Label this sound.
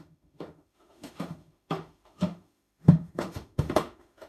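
knocks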